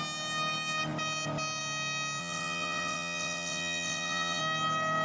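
An air horn blown in one long, unbroken blast, over the low steady hum of engines idling.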